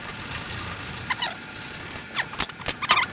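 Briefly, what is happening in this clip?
Short, high squeaks and a few clicks from the steel-tube cabin frame and its riveted aluminium brackets as the tube is worked loose. The frame rubs and shifts against the bulkhead now that the bracket rivets are drilled out.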